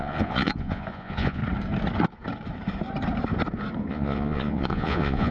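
Close-quarters armoured grappling heard from a worn GoPro: heavy rumbling and scraping of steel armour and padding against the camera, with several sharp knocks.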